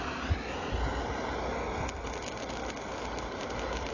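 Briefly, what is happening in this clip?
Handheld propane torch flame burning with a steady rushing hiss as it chars green Manganji peppers in a stainless steel pan.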